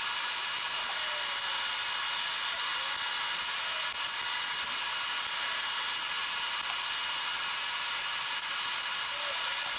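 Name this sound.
nail gun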